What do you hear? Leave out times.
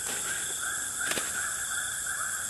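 Dusk chorus of calling insects.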